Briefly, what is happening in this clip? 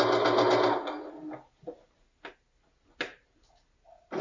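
Electric domestic sewing machine stitching through layers of cotton fabric.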